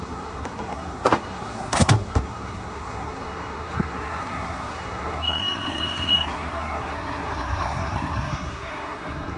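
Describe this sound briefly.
Power tailgate of a 2021 Honda Passport.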